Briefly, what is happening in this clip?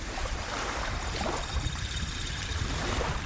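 Wind buffeting the microphone.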